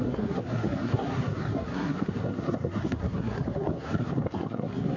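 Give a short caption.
Wind buffeting the microphone over steady road and vehicle noise while riding in traffic.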